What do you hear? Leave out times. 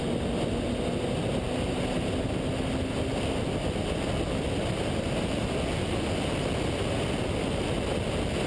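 Single-turbo Mazda RX-7's rotary engine at speed on a race track, under a steady rush of wind and road noise.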